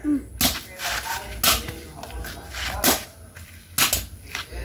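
Machete blows chopping into a log for firewood: about five sharp chops, unevenly spaced.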